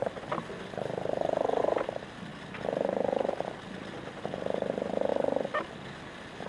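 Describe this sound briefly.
Bengal kitten purring while being stroked on the head.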